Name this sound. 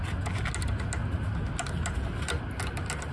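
key cutting machine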